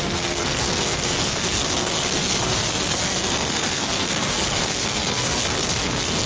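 Lola T200 Formula Ford's 1.6-litre Ford Kent four-cylinder engine running hard at speed, heard from an onboard camera, with heavy wind buffeting the microphone; the engine note climbs slowly as the car accelerates.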